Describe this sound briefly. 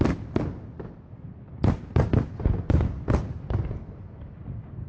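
Aerial fireworks shells bursting in rapid volleys: dozens of sharp bangs in quick clusters.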